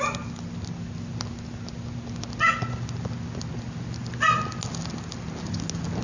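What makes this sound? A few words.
dog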